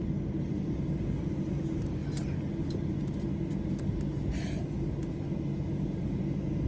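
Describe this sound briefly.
Steady low rumble and hum of an airliner's engines heard inside the cabin while it taxis.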